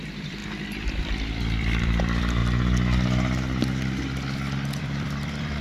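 A motor vehicle's engine passing by, growing louder from about a second in, loudest around three seconds in, then slowly fading.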